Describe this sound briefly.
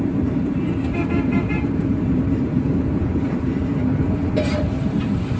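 Steel spatula scraping and clanking on a large flat iron griddle as noodles are stir-fried, over a steady low rumble of street traffic with brief car horn toots.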